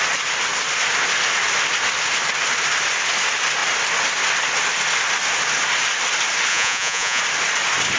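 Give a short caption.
Hail and heavy rain pelting a corrugated metal roof: a dense, steady clatter.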